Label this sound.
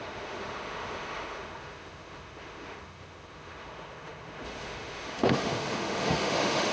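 waves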